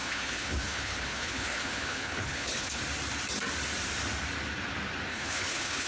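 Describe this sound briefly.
Rotary pouch packing machine running with a steady mechanical hum, broken by sharp clacks from its clamps and grippers.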